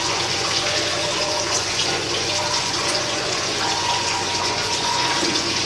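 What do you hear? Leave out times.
Water poured in streams from raised metal buckets into metal buckets below, a steady splashing with faint held tones underneath.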